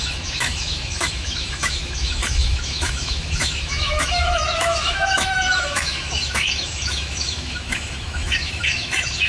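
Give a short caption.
Chickens clucking and calling, over a scatter of sharp clicks and taps.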